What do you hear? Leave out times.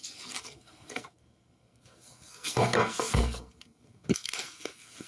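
Packaging being opened and pulled off: cardboard box flaps and a plastic wrap bag crinkling and tearing.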